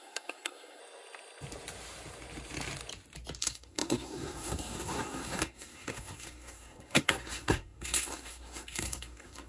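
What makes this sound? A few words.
plastic packaging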